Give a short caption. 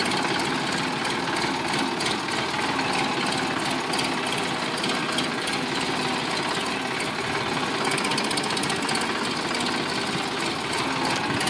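Sonalika DI 745 tractor's diesel engine running while it pulls a trailer heavily loaded with fodder.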